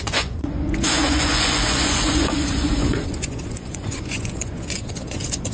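A loud hiss lasting about two seconds, with a steady hum beneath it, then a run of light clicks and scrapes as a stick digs a fresh metal casting out of foundry sand.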